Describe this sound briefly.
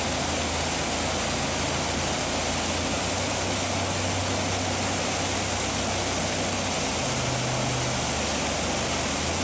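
Whitewater rapids rushing loudly, with a jet boat's engine droning low beneath the water noise, its pitch shifting a couple of times as the boat powers through the wave train.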